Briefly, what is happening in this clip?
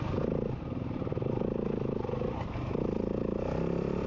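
Off-road motorcycle engine running under way.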